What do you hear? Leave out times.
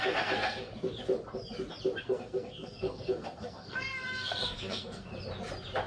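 Chickens clucking in a run of short repeated notes.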